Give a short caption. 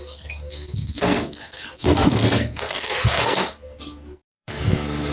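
Large cardboard box scraping and rustling as it is lifted off a boxed TV.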